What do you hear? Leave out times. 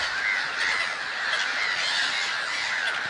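A large breeding colony of grey-headed gulls calling.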